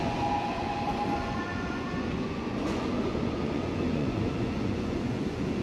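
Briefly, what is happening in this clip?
A Seoul Subway Line 4 electric train pulling out of the platform.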